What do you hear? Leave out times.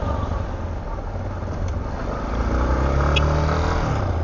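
Yamaha XTZ 250 single-cylinder four-stroke engine running under the rider, its note rising and dropping several times as the bike accelerates and slows in city traffic.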